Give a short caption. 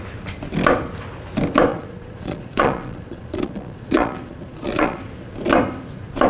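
Chef's knife dicing red onion on a wooden cutting board.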